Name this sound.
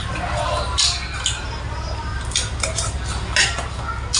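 rooster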